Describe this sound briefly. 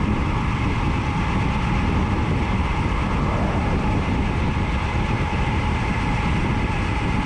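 Steady wind rush and road rumble on a bicycle-mounted camera microphone while riding downhill at speed.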